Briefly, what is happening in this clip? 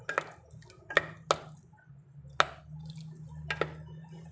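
Wooden spoon stirring noodles in a stainless steel pot, knocking against the pot's metal side in sharp, irregular clicks, about eight in all, over a low steady hum.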